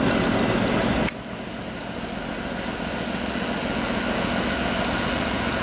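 Árpád vintage diesel railcar running as it pulls away along the track, a steady engine and running noise. The sound drops abruptly about a second in, then carries on more quietly.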